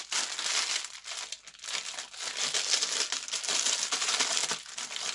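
Plastic packaging rustling and crinkling as items are handled and pulled out of a parcel, an irregular, continuous crackle with no speech.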